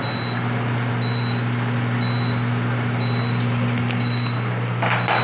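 Adora dishwasher's leak alarm beeping: a short high beep about once a second after the leak sensor has tripped, over a steady low hum from the machine. A single sharp click or knock comes about four and a half seconds in.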